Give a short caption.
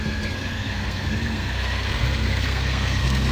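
Engines of Toyota Land Cruiser 80-series trucks running under load, their pitch wavering, as one tows the other out of mud on a recovery strap, with a wash of noise from tyres churning mud and water.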